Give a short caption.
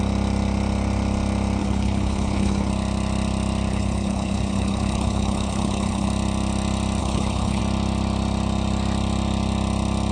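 Small engine-driven water pump running steadily at one constant speed as it drains the pond.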